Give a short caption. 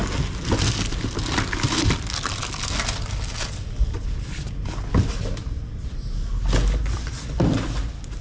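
Plastic wrapping crinkling and rustling as it is handled and pulled off a subwoofer, with a few sharp knocks along the way.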